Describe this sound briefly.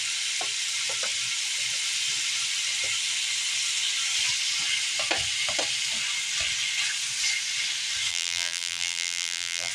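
Chicken breast pieces and sliced onion sizzling in butter in a frying pan as they brown, stirred with a utensil that clicks and scrapes against the pan.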